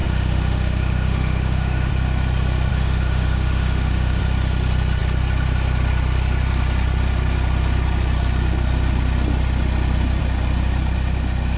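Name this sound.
tractor engine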